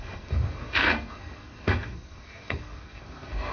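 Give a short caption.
Irregular thumps and knocks from a performer stamping and lurching across a stage floor.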